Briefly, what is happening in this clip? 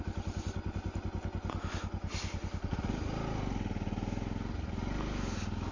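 Motorcycle engine running as the bike crawls over rough, muddy ground.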